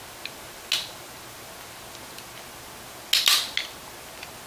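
Sharp clicks of a Glock 19 slide and its recoil spring assembly being handled and seated during reassembly: one click about half a second in, then a quick, louder pair past the middle and a lighter click just after.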